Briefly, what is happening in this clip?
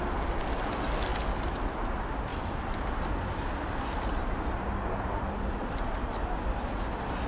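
Steady city street ambience: the hum of road traffic, with scattered light ticks.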